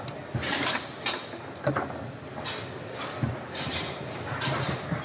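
Foosball table in play: irregular sharp knocks of the ball and the rod-mounted players striking it and the table, over a steady murmur of crowd chatter.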